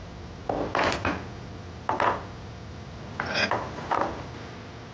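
Small cast metal ingots being picked with metal tweezers and set down on a wooden tabletop, clicking and knocking in short clusters. The loudest knocks come at about one and a half and nearly two and a half seconds in, with a few lighter taps near the end.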